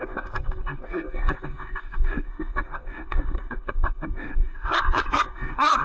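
Laughter: a run of short repeated "ha" syllables, breaking into louder, harder laughing about four and a half seconds in.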